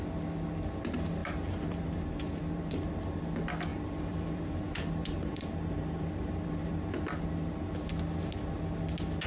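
Mahjong tiles clicking as players draw and discard them on an automatic mahjong table: sharp, irregular clicks every second or so over a steady low hum.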